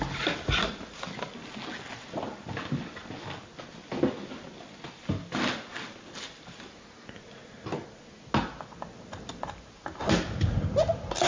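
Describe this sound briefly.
Shrink wrap crinkling and a cardboard trading-card box being handled and opened on a table: scattered rustles, clicks and light knocks.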